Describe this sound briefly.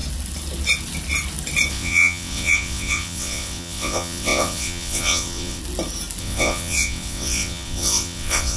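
Spaghetti sizzling as it fries in oil in a pan.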